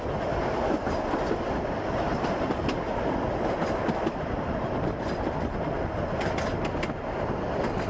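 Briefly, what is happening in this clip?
Isle of Man Railway narrow-gauge steam train running, heard from an open carriage window: a steady loud rumble of the moving train with the carriage wheels clattering over the rail joints.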